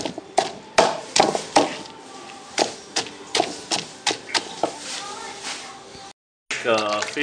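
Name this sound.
mortar and pestle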